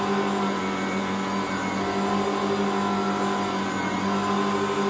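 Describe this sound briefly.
Ankarsrum 6230 stand mixer running steadily, its motor humming as it kneads a stiff bread dough of flour, water and salt.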